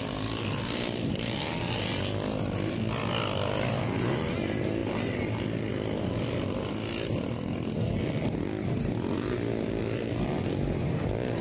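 Dirt bike engines revving as the bikes race over the track, their pitch rising and falling again and again as the riders open and close the throttle.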